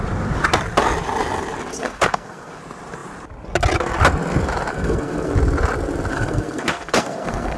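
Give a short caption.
Skateboard wheels rolling on concrete, broken again and again by sharp clacks and smacks of the board popping, landing and hitting rails and coping.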